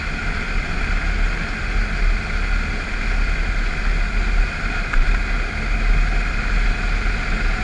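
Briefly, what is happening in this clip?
BMW F650GS motorcycle riding steadily along a gravel road: engine running at an even cruise, mixed with wind buffeting the microphone.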